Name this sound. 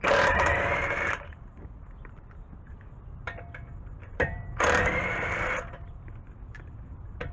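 impact wrench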